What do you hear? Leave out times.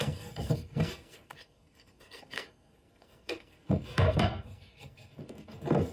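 Handling noises from hot-gluing cotton fabric onto a wooden board: the fabric rubbing as it is pulled tight, hands pressing on the wood, and several sharp knocks of the glue gun and hands on the wood and workbench.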